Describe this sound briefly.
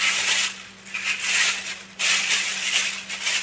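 Plastic bag and bubble wrap crinkling and rustling as packaging is pulled off a scale accessory.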